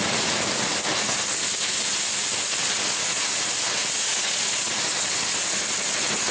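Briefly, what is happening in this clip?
A homemade firework spinner made of linked fountains burning.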